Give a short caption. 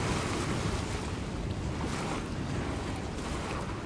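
Ferry under way: a steady low engine sound and water washing along the hull, with gusts of wind buffeting the microphone.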